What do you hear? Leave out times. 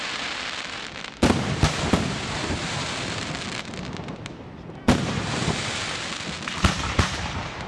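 Professional fireworks display: aerial shells bursting in frequent sharp bangs over continuous crackling from the stars. One of the loudest bangs comes late on.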